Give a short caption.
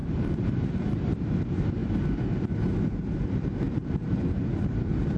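Boeing 737-800 cabin noise on approach: a steady roar of airflow and the CFM56-7B engines, strongest low down, with a faint steady whine above it. The flaps are extended for landing.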